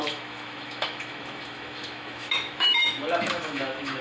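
Tableware at a meal: plates and utensils knocking and scraping, with a couple of sharp, ringing clinks about two and a half to three seconds in.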